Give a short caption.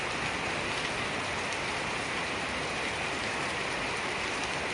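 Steady rain falling on brick paving, a parked car and the leaves of potted plants, an even hiss with scattered closer drop hits.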